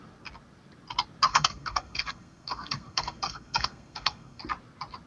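Computer keyboard typing: a faint, irregular run of key clicks starting about half a second in, several keystrokes a second with short pauses.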